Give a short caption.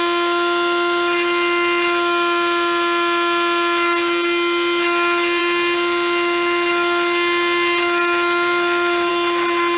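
Radio-controlled model aircraft's motor and propeller running steadily, a loud, even tone with many overtones heard up close from the onboard camera.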